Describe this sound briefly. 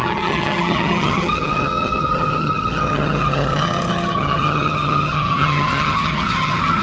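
Car tyres squealing without a break as a car spins donuts, the squeal's pitch wavering.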